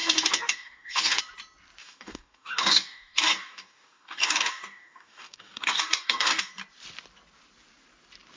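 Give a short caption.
A chainsaw runs at high revs, its pitch sagging and climbing again as it is loaded and freed.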